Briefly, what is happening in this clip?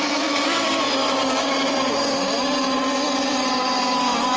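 Radio-controlled model racing boats running flat out, a steady, high-pitched engine drone with the pitch sliding down briefly a couple of times.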